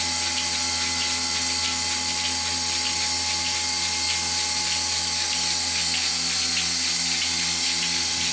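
Portable milking machine running: the steady hum of its electric vacuum pump with a rhythmic pulse about twice a second.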